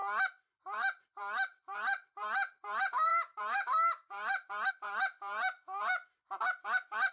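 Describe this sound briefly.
Canada goose call blown in a fast run of buzz clucks.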